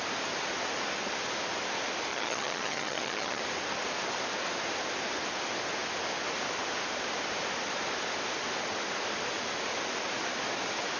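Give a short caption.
Waterfall and the white-water stream below it rushing over rocks, a steady, even roar of falling water that does not change.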